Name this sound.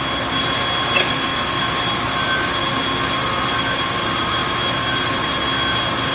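machinery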